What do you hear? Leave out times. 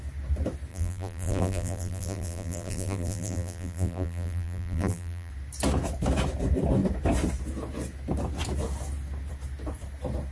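Irregular clicks, knocks and rattles of hands working at a car's plastic wheel-well liner, over a steady low hum.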